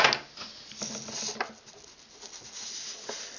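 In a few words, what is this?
object handling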